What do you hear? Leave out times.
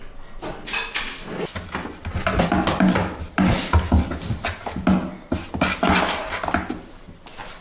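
Two cats play-fighting at a cardboard box.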